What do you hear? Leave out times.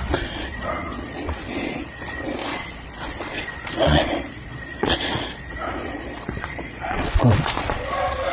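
Steady night chorus of crickets.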